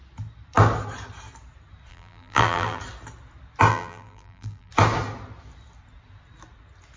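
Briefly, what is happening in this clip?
Knife chopping through a skinned frog on a wooden cutting board: four hard chops.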